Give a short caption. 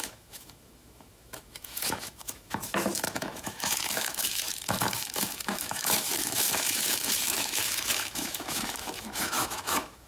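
Cardboard box and its packaging being opened by hand: a few light taps and clicks.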